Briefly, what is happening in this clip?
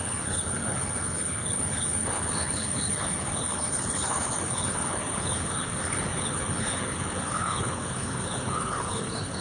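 Outdoor ambience.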